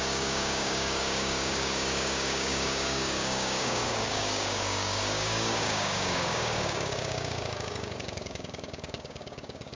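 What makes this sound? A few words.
small engine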